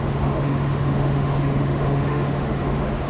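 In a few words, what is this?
street traffic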